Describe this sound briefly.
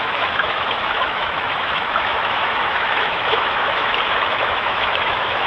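River water flowing over a stony bed: a steady rushing noise.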